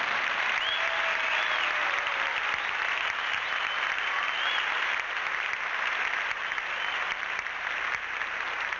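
Audience applauding, with two short high rising-and-falling tones over the clapping, about a second in and again near five seconds.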